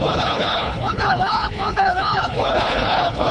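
Protest crowd chanting slogans in call and response: the crowd shouts a line together, a single leader shouts the next line, and the crowd answers again near the end.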